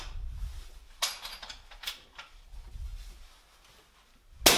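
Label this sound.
rifle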